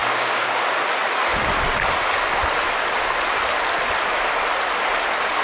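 River current rushing over rocks in a shallow rapid, an even hiss of moving water, with one brief sharp click about one and a half seconds in.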